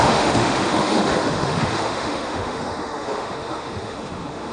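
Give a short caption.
Shallow sea surf washing in over a cluster of shoreline rocks and swirling back through them, a continuous wash of water.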